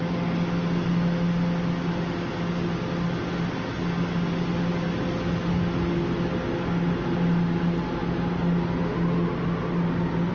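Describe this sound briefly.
New York City subway A train pulling out of an underground station.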